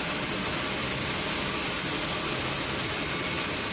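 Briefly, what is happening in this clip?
OUYIGANG 1250-type 8K mirror-finish polishing machine running, its row of polishing heads working a stainless steel sheet.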